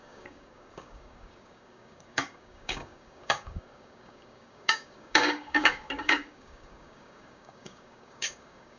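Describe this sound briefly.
Scattered clinks and taps of kitchen utensils against a stainless steel stockpot, a metal canning funnel and a glass mason jar as apple pie filling is ladled into the jar and the slices are pushed into place.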